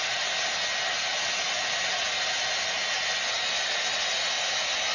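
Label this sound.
hair dryer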